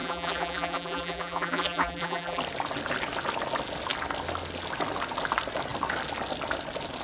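Red rice in tomato broth boiling hard in a wide stainless steel pan: a dense, steady bubbling and popping as the liquid cooks down and thickens, while a plastic spoon stirs through it.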